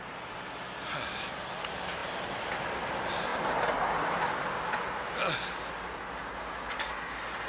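Road traffic going by: a vehicle's noise builds to a peak near the middle and then fades.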